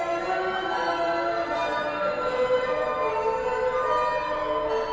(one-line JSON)
{"title": "壯圍番社同安廟, Zhuangwei Township, Yilan County - Inside the temple", "date": "2016-11-18 14:55:00", "description": "Inside the temple", "latitude": "24.73", "longitude": "121.82", "altitude": "5", "timezone": "Asia/Taipei"}